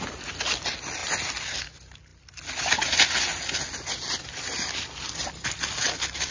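Dry leaf litter rustling and crunching, with many small crackles as feet and paws move over it, briefly going quiet about two seconds in.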